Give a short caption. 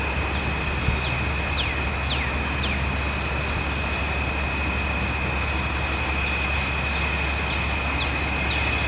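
Outdoor ambience: a steady low rumble and a steady high-pitched tone, with faint, short, downward-sliding bird chirps scattered throughout.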